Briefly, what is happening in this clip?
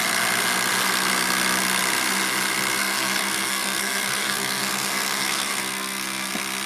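Milwaukee M18 Fuel impact driver hammering as it drives long batten screws into timber.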